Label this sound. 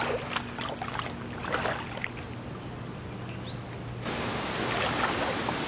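water splashing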